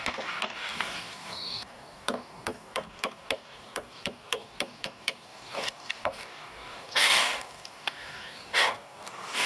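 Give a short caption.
Hammer striking at a log beam joint on an oak foundation post.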